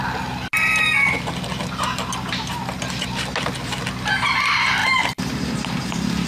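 Chopsticks clicking against a small ceramic dipping bowl as seasoning is stirred in. A bird calls twice, about a second in and again past the middle, with a longer, louder call the second time.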